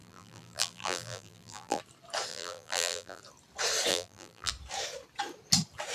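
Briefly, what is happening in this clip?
A person chewing mouthfuls of rice and pork curry eaten by hand, a continuous run of irregular wet chewing and lip-smacking sounds.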